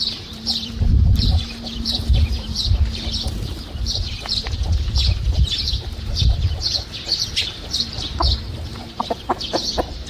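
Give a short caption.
Hens clucking as they forage.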